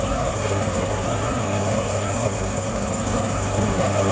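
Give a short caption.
A Class 43 HST diesel power car approaching and passing.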